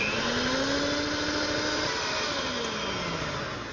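Electric hand mixer starting up and beating a thick cream cheese mixture in a glass measuring jug. Its motor whine rises in pitch as it gets going, holds, then drops in pitch and eases off over the last couple of seconds.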